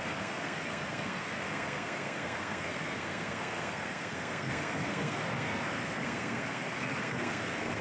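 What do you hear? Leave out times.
Steady rushing of fast-flowing floodwater, an even wash of noise.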